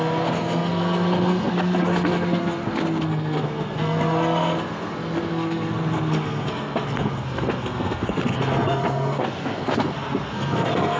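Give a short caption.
Honda Civic engine, heard from inside the cabin, driven hard on a timed run. Its pitch rises and falls again and again as it accelerates and lifts.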